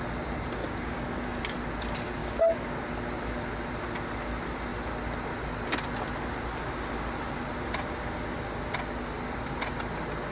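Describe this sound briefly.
Steady hum inside a Mini's cabin.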